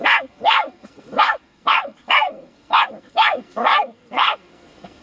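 Young miniature dachshund barking repeatedly at a box turtle: about ten short, high yaps, roughly two a second, each falling in pitch.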